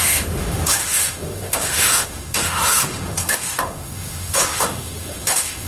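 Two flat metal spatulas scraping across a hot flat griddle and clanking against it as shredded parotta is turned and gathered into a heap, with the food sizzling. Sharp clanks come irregularly, about once a second, between longer scrapes.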